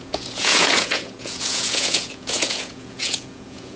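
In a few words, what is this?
rain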